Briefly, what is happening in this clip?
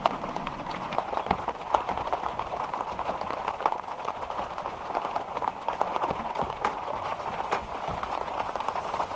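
Steady light rain pattering, a dense haze of fine drop ticks.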